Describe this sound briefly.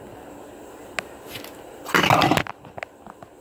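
Hampton Bay Littleton 42-inch ceiling fan running with a low steady hum.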